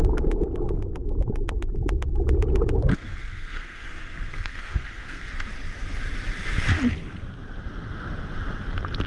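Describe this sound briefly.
Whitewater rapids rushing and splashing close around a kayak and paddle.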